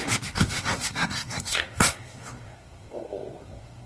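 A coin scratching the coating off a scratch-off lottery ticket: a quick run of short, faint scrapes for about two seconds, then a single sharp tap.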